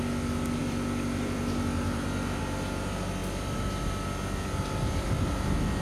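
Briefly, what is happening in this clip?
Steady hum of electric winery machinery running.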